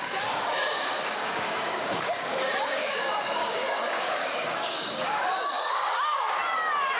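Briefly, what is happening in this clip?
Live basketball game sound in a reverberant gym: a ball bouncing on the hardwood, short high sneaker squeaks, and the voices of players and crowd.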